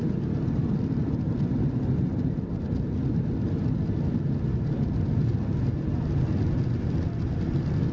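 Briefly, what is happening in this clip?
Boeing 787-9 cabin noise on the ground: its Rolls-Royce Trent 1000 engines running at idle thrust, an even, steady low hum heard through the fuselage.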